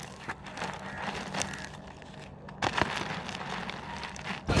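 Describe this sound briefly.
Dry reused pure cement being crushed and crumbled by hand into a cement pot.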